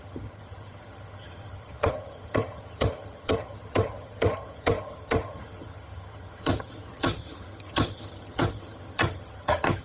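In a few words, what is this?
hammer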